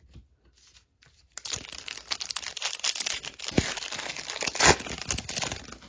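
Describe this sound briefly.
Plastic wrapper of a Mosaic basketball card pack being torn open and crinkled.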